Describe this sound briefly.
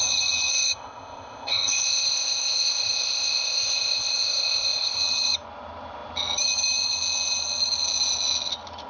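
Drill bit squealing as it cuts holes in a stainless steel plate on a milling machine. It comes in three spells separated by short breaks.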